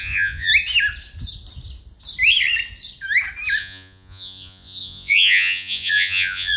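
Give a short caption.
Cockatiels chirping and whistling in short repeated phrases of rising and falling notes.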